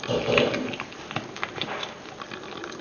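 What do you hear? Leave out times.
A domestic cat chewing and biting into a mouse, with many small irregular crunches and clicks.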